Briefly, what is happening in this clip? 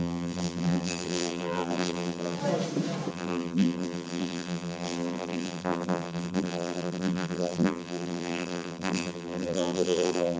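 Metal ladles and wire strainer baskets clinking against a large steel broth pot, a few separate sharp clinks over voices talking in the background.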